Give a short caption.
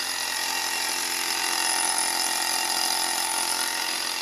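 Hose-fed air spray gun hissing steadily as it sprays clear finish onto wooden furniture, over the continuous mechanical running of the air compressor that feeds it.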